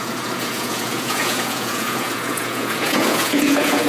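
Water running steadily into a bathtub while a wet cat is bathed, with a burst of loud splashing and scuffling about two and a half seconds in as the cat struggles.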